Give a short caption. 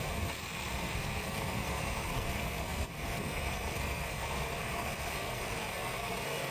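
Metre-gauge steam tank locomotive 99 6101 running, heard from its cab: a steady, dense rumble that does not let up.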